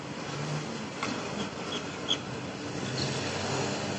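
Road traffic moving off over a railway level crossing: car engines and tyre noise, a van passing close near the end, with a few short high chirps over it.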